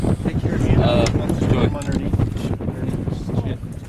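Wind rumbling on the microphone aboard a small boat at sea, with brief indistinct voices about a second in.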